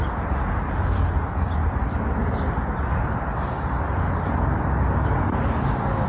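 Steady outdoor background noise with a low rumble, and faint, scattered high bird chirps.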